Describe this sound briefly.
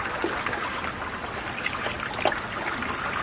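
Water splashing and trickling in a continuous, irregular patter of small crackles.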